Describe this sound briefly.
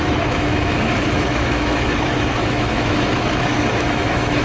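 A diesel railcar passes close by with a heavy low rumble that eases off.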